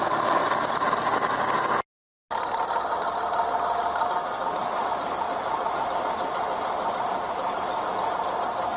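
Diesel engine of a Bizon Z056 combine harvester running steadily. The sound drops out for half a second about one and a half seconds in and gets a little louder near the end.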